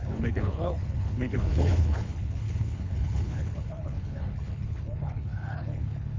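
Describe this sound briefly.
Pickup truck engine running under load as the truck works its way up a steep dirt embankment.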